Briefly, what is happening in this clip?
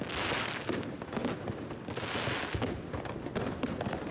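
New Year's fireworks and firecrackers going off in a dense, unbroken barrage of bangs and crackles.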